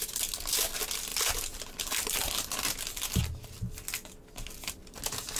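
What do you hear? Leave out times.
Foil wrapper of a trading-card pack being torn open and crinkled by hand: an irregular run of crackles and rustles.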